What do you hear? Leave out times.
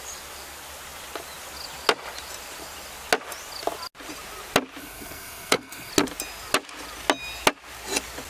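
Cleaver chopping on a wooden cutting board: sharp, irregular knocks, in runs with pauses between them.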